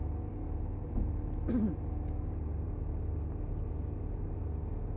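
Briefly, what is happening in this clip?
Steady low drone of a running engine, unchanging throughout.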